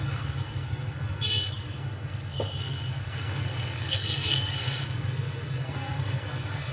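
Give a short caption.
Steady low hum of an SMD hot-air rework station's blower as the phone's charging port is heated, with a few short high-pitched tones now and then.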